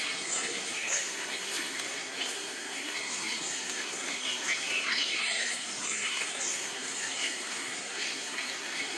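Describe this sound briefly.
A chorus of wild birds calling over a steady background hiss.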